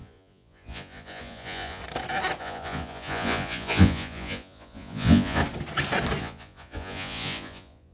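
Handling noise of an embroidery machine being unpacked: rustling and rubbing of cloth wrapping, paper and cables, with a couple of dull knocks around the middle.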